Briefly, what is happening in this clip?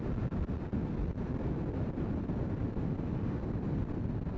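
Motorcycle riding along a highway: steady engine and wind rush.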